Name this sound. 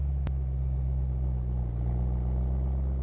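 car engine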